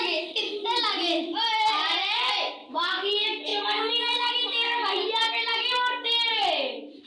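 A young voice singing loudly, with hand claps along with it. The singing ends on a long held note that slides down and stops about six and a half seconds in.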